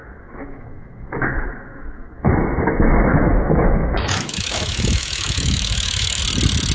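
BMX bike ridden and hopped on concrete: a run of rapid clicking from the freewheeling rear hub, tyre scuffs, and knocks as the bike lands. The loudest knocks come about two and a half seconds in and again near the end.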